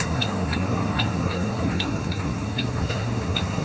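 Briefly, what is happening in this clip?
Semi truck's diesel engine heard from inside the cab, pulling through the gears as the truck gets under way, its pitch rising and dipping with the shifts.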